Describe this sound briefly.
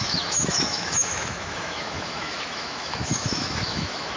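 Birds chirping, short high notes that drop in pitch, some in quick runs, over steady outdoor background noise and scattered low thumps.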